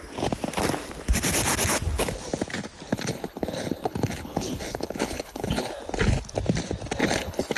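Footsteps in fresh snow at a walking pace, an uneven run of soft crunches, with a brief louder rustle about one and a half seconds in.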